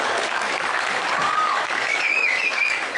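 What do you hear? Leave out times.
Audience applauding, a dense steady clapping.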